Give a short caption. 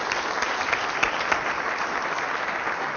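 Audience applauding.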